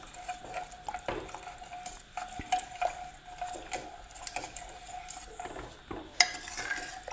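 Metal spoon stirring a thick mutton and onion curry in a pressure cooker, with repeated scrapes and clicks of the spoon against the pot; the sharpest click comes about six seconds in.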